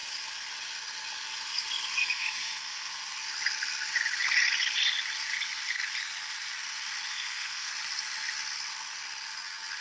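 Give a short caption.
Mini 1x30 belt sander running with a finer-grit belt while a steel knife blade is held against it, a steady grinding scrape. This is the edge being sharpened further and the burr taken off.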